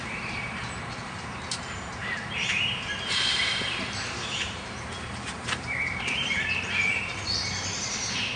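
Outdoor ambience of steady background noise with songbirds chirping and singing now and then. There are a few sharp clicks, about four.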